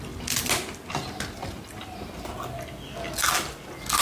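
Crisp fried food crunching as it is broken by hand and bitten: three short crackly crunches, one about half a second in and two near the end.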